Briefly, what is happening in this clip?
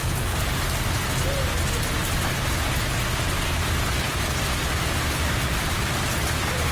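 Steady heavy rain falling.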